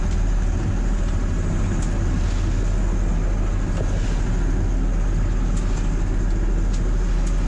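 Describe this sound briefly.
Perkins T6.3544M six-cylinder turbocharged marine diesel running steadily under way, heard from inside the boat's wheelhouse.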